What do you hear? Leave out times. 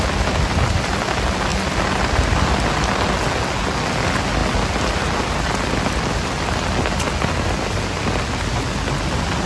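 Heavy rain falling steadily, a dense even hiss of drops on hard surfaces.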